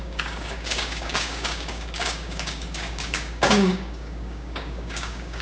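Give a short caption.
Chocolate bar wrapper crinkling and crackling as it is handled, in irregular bursts of small crackles.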